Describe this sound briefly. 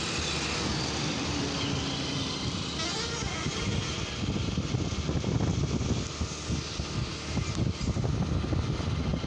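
Road traffic heard from a moving motorcycle: the bike's engine running steadily under rushing wind, with trucks and other vehicles going past.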